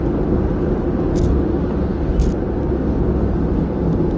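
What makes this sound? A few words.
truck horn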